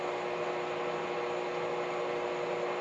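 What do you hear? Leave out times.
Metal lathe running under power with the lead screw engaged, taking a threading pass on a rifle barrel's muzzle at 28 threads per inch: a steady machine hum with a couple of steady tones.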